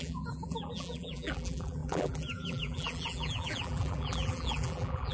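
Young chickens peeping, a steady run of short high calls that fall in pitch, with one sharp loud knock about two seconds in.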